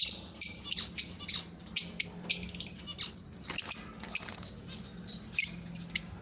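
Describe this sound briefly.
Blue Fischer's lovebirds chirping.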